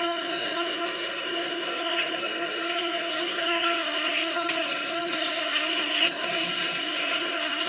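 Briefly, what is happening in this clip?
Abrasive blasting in a sandblast cabinet: a steady hiss from the blast gun stripping a cast iron part, over a constant hum.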